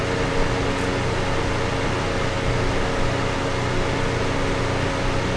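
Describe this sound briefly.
Small desk fan running steadily: an even rush of moving air with a constant low motor hum underneath.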